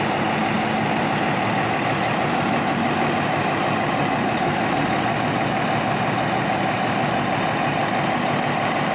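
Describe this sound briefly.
Idling engines of parked emergency vehicles, such as a fire truck and ambulances: a steady engine hum with a constant high tone over it, unchanging throughout.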